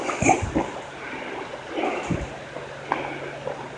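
Soft, irregular footsteps on a dirt and gravel path, over a faint steady rush of flowing stream water.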